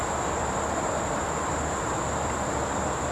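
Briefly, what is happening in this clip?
Insect chorus holding one steady high-pitched note, over a constant low background rumble.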